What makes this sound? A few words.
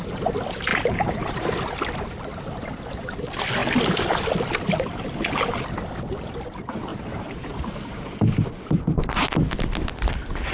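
kayak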